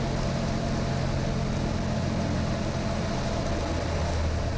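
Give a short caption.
Cabin noise of a light single-engine propeller plane: the piston engine and propeller drone steadily, with the engine note changing pitch a few times.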